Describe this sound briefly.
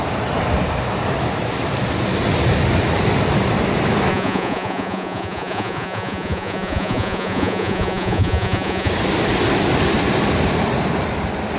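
Sea waves breaking and washing up a beach.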